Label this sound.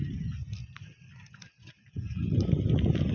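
wind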